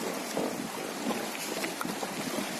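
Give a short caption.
Rushing, splashing water of shallow rapids on the Dunajec river as a wooden raft passes through.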